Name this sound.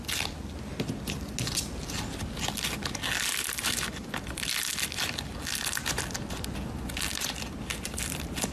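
crunchy slime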